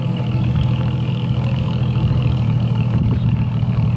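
1996 Jeep Cherokee's engine idling steadily, with a short sharp noise right at the end.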